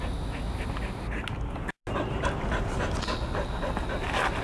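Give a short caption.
A dog panting.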